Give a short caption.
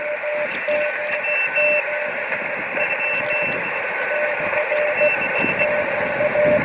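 Morse code (CW) heard through a Yaesu HF transceiver's speaker on the 20 m band: on-off keyed tones from several stations at different pitches over steady receiver hiss. The strongest is a low tone sending dots and dashes.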